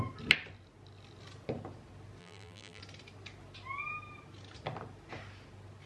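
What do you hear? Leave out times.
Small kitchen knife cutting carrots on a plastic cutting board: a handful of separate sharp chops.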